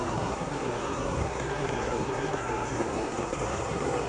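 East German Barthel petrol camping stove burning at full power under a pan, its burner giving a steady, even rushing noise.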